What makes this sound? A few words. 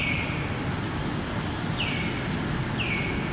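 bird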